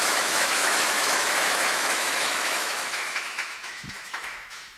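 Applause from a small audience, dying away over about four seconds, with a few faint knocks near the end.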